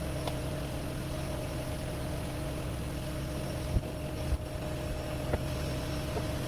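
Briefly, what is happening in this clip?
Honeybees buzzing steadily around a freshly exposed feral hive in a wall cavity, with a few faint clicks.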